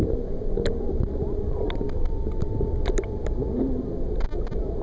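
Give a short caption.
Muffled underwater sound picked up by a waterproof camera submerged in shallow sea.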